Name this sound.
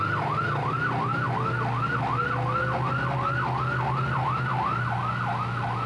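fire truck siren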